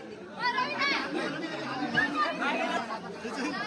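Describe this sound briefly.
A crowd of many people talking at once, a dense overlapping chatter with no single voice standing out.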